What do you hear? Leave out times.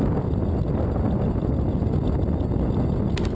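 Steady low rumble of wind buffeting the microphone on a moving bicycle.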